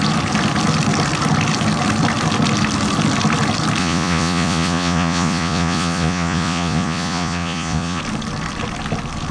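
Water running steadily, a continuous rushing noise with fine crackles throughout and a faint low hum underneath.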